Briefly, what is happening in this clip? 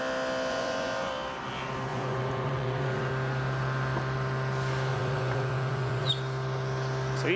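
Table saw with a stacked dado blade running, hogging a wide dado out of a reclaimed wood beam.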